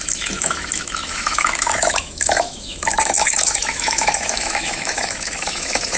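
Liquid poured in a stream from a metal cooker pot onto a dish towel stretched over a container, splashing and trickling through the cloth. The pour falters briefly about two and a half seconds in, then runs on steadily.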